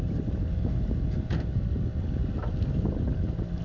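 Wind buffeting the microphone on an open boat at sea, a gusty low rumble, with a sharp tap about one and a half seconds in.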